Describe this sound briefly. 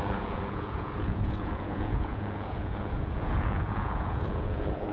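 Loud military aircraft engine noise.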